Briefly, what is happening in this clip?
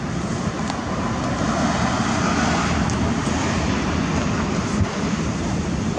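Street traffic noise, steady.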